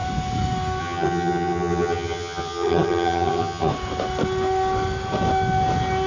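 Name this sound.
RC plane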